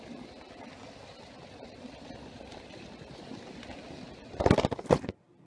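Steady rolling rumble of a toy train carrying the phone across the carpet, then a short burst of loud knocks and rattling about four and a half seconds in, followed by near silence.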